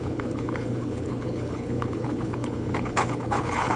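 Plastic pieces of a Royal Pyraminx, a six-layer pyramid twisty puzzle, clicking and rubbing as its layers are turned by hand, with a few sharper clicks about three seconds in.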